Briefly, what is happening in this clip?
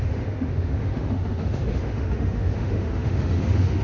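Freight train cars rolling past on the track, a steady loud rumble of steel wheels on rail.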